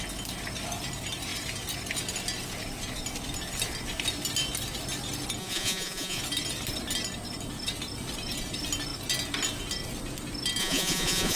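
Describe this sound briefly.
Small metal parts of a miniature finger-bike model clicking and clinking as they are handled and worked loose with a tiny screwdriver and pliers.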